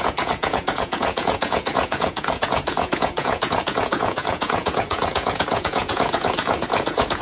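A deck of tarot cards being shuffled in the hands: a rapid, steady run of soft card slaps and flicks, about ten a second.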